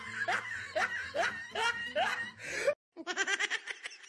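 Laughter: a quick, even run of rising laughs that cuts off abruptly about three seconds in. After a short gap, a second, thinner-sounding stretch of laughing begins.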